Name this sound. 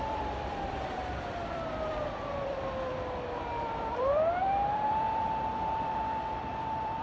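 siren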